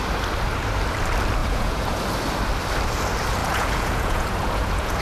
左岸八里碼頭, New Taipei City - Standing on the wave
Bali District, 左岸八里碼頭, 1 July